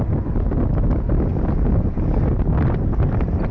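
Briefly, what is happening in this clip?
Wind buffeting the microphone on a moving motor scooter: a loud, steady rumble mixed with road and vehicle noise.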